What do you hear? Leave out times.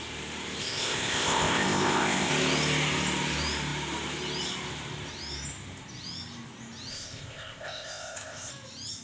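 Small birds chirping over and over.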